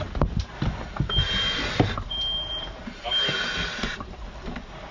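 A smoke alarm sounding its high beep in groups of three, repeating after a pause, the alarm signal for smoke in the house. Between the beeps come rushing breaths about every two seconds and a few light knocks.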